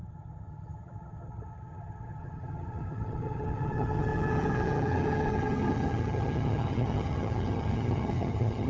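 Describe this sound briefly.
A Class 70 diesel locomotive passes.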